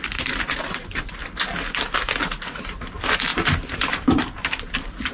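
Goat kid sucking milk from a feeding bottle: a quick, irregular run of wet smacking and slurping clicks at the nipple.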